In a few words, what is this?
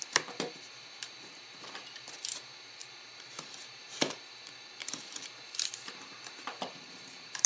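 cardboard box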